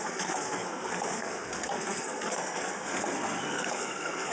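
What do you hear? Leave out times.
Pocket tissue automatic packing machine running.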